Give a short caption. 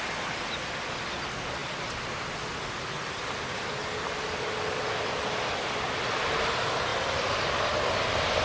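Boeing 747-8F freighter's four GEnx jet engines running at low taxi power: a steady rushing hum with faint tones.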